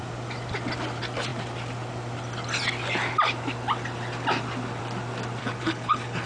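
Small dog giving a handful of short, high whimpers and yips, starting about three seconds in, with a steady low hum underneath.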